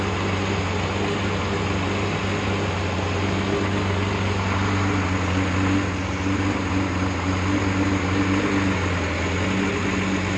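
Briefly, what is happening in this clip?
Rebuilt Porsche 911 3.2 Carrera air-cooled flat-six idling steadily on an engine test stand, with its belt-driven cooling fan turning.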